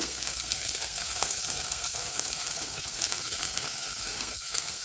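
Chopped garlic sizzling in hot oil in a kadai: a steady frying hiss with fine crackles.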